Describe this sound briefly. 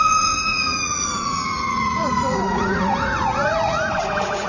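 Several fire engine sirens wailing at once, each rising and falling at its own pace so that they overlap.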